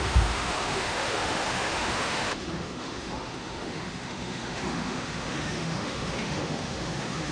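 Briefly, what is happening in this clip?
Floodwater rushing and gushing indoors.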